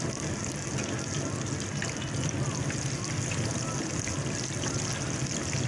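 Chicken chapli kababs sizzling in deep, bubbling hot oil in a wide shallow frying pan: a steady hiss with scattered light crackles.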